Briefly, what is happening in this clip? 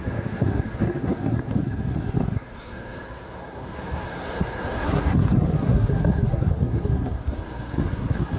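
Ride on an electric-converted motorcycle driven by a Briggs & Stratton E-Tek DC motor at 24 volts: wind rushing over the microphone with road noise, swelling and easing in stretches, over a thin steady high whine.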